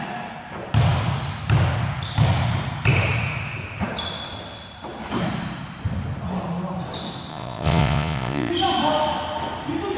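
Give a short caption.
Basketball bouncing on an indoor court floor: several sharp thuds, each echoing in the large gym hall.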